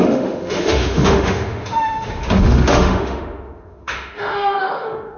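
Scuffling and thumps of two people wrestling in a doorway, with grunts and shouts. A door is shut near the end.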